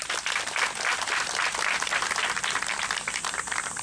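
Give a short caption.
Golf gallery applauding a player just announced on the tee, many hands clapping.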